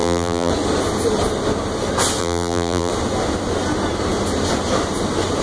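R68 subway car running through the tunnel, heard from inside the car: a steady rumble of wheels and running gear on the rails. A single sharp click comes a little over one and a half seconds in.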